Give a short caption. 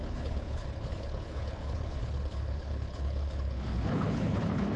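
Steady low hum of a Farmall B tractor engine driving a corn elevator.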